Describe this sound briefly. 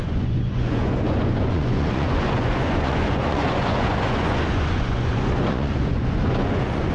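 Kawasaki Z1000SX inline-four running at a steady cruise, its even engine note under loud wind noise buffeting the microphone at motorway speed. The pitch holds level, with no gear changes or acceleration.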